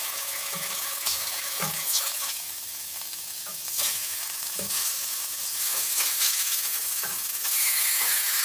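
Bonnethead shark and whiting fillets sizzling as they fry in oil and butter in a skillet, the sizzle growing louder near the end. A few light knocks of a spatula against the pan come as the fillets are turned.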